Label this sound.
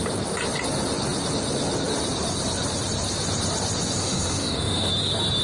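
insect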